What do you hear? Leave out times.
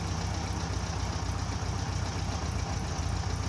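VW 1300 Beetle's air-cooled flat-four engine idling steadily on a Solex 30 PIC carburettor set up with new jetting.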